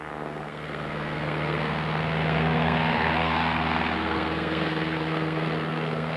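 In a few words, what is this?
propeller aeroplane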